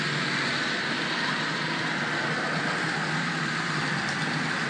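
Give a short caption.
Model trains running on a layout: a steady whir of small electric motors and wheels rolling on the rails.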